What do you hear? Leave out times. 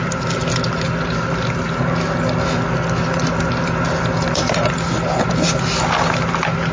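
A striped skunk chewing peanuts close up.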